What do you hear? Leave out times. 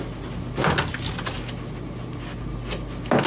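Dull knocks of a flipped plastic water bottle hitting down.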